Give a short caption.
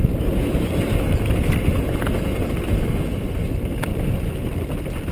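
Mountain bike riding down a rocky trail: a steady low rumble of wind on the microphone and tyres on stone.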